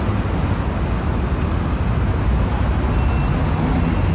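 R160 subway train approaching slowly on elevated steel track: a steady low rumble of wheels on rails. A faint high tone enters about three seconds in.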